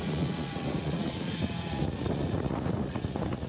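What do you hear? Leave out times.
Strong wind buffeting the microphone and tossing tree branches.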